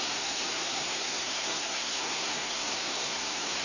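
Stream water pouring down a small waterfall: a steady, even rushing.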